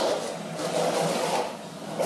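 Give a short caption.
Malinois puppy pawing and nosing a clear plastic bowl across a tile floor: irregular knocks, clatters and scrapes of plastic on tile, mixed with claws clicking.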